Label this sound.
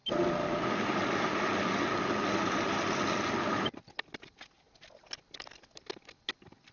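lathe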